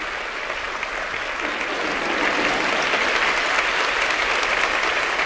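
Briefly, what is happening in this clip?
Audience applauding.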